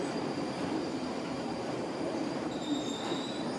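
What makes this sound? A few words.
tube train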